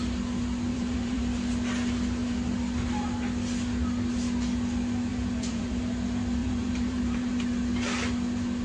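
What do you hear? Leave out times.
A steady electrical or mechanical hum at one low pitch, with a few scattered small clicks and taps.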